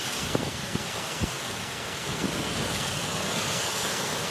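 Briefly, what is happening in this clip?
Heavy rain pouring down during a thunderstorm: a steady rush that swells and eases.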